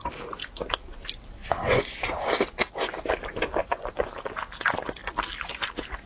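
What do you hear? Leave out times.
Close-miked eating of meat-filled sticky-rice zongzi with a crispy topping: irregular crunching, biting and chewing, with a few louder crunchy bites. The dumplings are also pulled apart by gloved hands.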